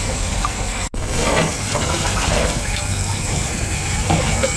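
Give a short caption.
Kitchen tap running and splashing over mud crabs being rinsed in a plastic basin in a steel sink, with a few sharp knocks along the way.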